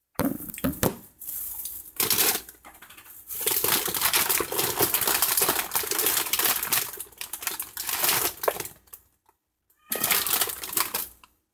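Close handling noise of a phone: rustling, rubbing and clicking as the phone is moved about with a hand over the microphone. One long stretch, then two shorter bursts near the end.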